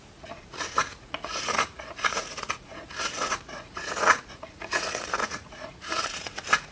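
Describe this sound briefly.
Hook knife slicing shavings from the bowl of a green walnut ladle.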